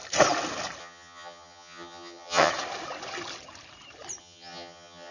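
Two splashes as a woven bamboo fish trap is plunged into shallow water, about a third of a second in and again a little past two and a half seconds, each trailing off into water running and dripping.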